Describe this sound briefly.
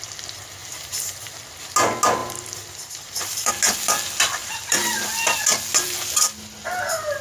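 Scrambled egg and vegetables sizzling loudly in a wok as a spatula stirs them.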